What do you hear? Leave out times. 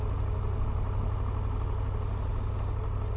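Steady engine and road noise of a vehicle on the move: a constant low rumble with a faint steady hum above it.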